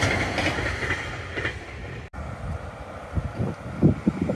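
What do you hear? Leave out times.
Long container freight train crossing a steel girder railway bridge over a river, its wheels running on the rails.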